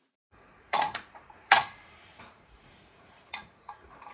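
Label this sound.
coil winder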